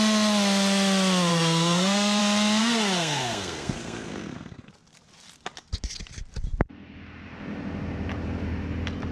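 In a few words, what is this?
chainsaw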